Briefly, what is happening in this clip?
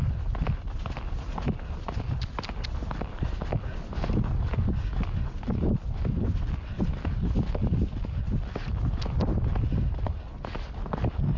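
A horse's hooves drumming steadily on a grass track at a canter, heard from the rider's camera, with a continuous low rumble underneath.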